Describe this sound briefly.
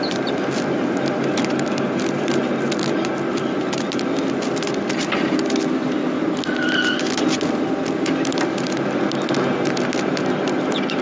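Car engine and tyre noise heard from inside the cabin while driving steadily, with frequent small rattles and clicks.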